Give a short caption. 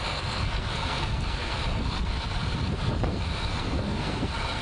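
Strong wind buffeting the microphone in a steady low rumble, with indistinct voices underneath.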